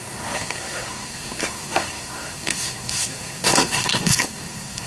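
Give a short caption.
Handling noise.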